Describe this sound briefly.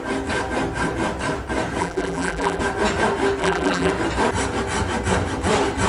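A pull saw cutting a diagonal groove in a block of wood clamped in a vise, in quick, even, rasping strokes.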